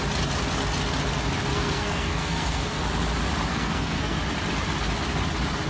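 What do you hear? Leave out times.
Steady low rumble of big performance-powerboat engines running at low speed.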